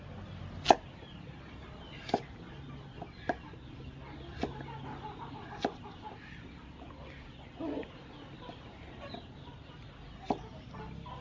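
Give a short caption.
Steel cleaver chopping carrot and potato on a thick wooden chopping board.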